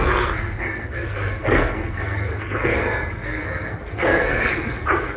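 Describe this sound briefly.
A man breathing hard during a bodyweight exercise.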